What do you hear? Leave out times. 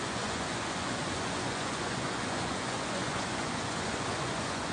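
Mountain stream rushing over boulders and gravel: a steady hiss of white water.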